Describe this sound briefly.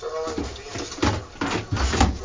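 Indistinct voices murmuring, mixed with the rustling and clatter of paper and plastic transfer sheets being handled and peeled on a counter.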